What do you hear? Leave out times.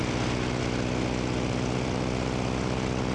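A biplane's engine and propeller running steadily in cruising flight, with a loud rush of wind over the microphone.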